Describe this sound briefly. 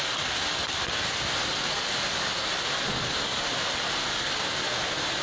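Hail falling with rain: a steady hiss with scattered sharp clicks of single stones striking.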